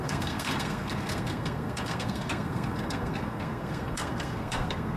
Riverbank State Park - Metal Roll-Down Gate Clanking
A metal roll-down security gate clanking from the wind. Sunny ~75 degrees F. Tascam Portacapture X8, X-Y internal mics, Gutmann windscreen, handheld. Normalized to -23 LUFS using DaVinci Resolve Fairlight.